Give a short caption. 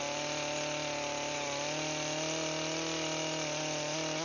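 Stihl MS 462 two-stroke chainsaw with a 25-inch bar running in a lengthwise rip cut through a dry Manchurian walnut log, the saw's own weight feeding the chain down into the wood.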